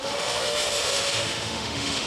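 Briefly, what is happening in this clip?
Lingenfelter twin-turbocharged 1995 Corvette ZR1 (LT5 V8, 850 rear-wheel horsepower) at full throttle on a quarter-mile drag-strip pass.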